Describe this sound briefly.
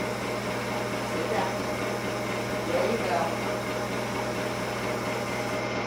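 Underwater treadmill running: a steady mechanical hum of its motor and water pump with several fixed tones, unchanging throughout, with faint voices in the room now and then.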